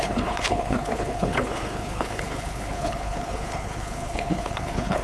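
A steady mechanical hum with one unchanging high tone, with wind on the microphone and scattered light clicks.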